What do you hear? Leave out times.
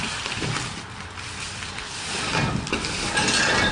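Cardboard box being handled and its flaps worked open.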